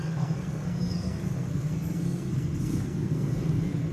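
A steady low mechanical hum, even in level throughout.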